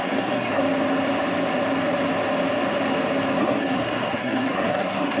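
Ceiling fan running: a steady hum with a few held tones over an even background rush.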